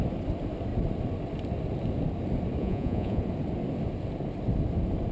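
Wind buffeting a GoPro's microphone together with tyre rumble from a mountain bike rolling fast down a paved road: a steady, fluctuating low rush.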